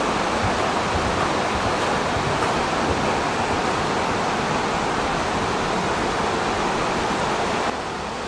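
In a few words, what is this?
hiss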